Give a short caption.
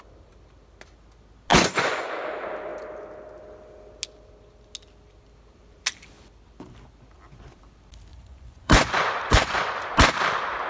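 Japanese Type 26 revolver firing.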